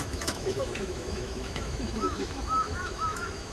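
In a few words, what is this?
bird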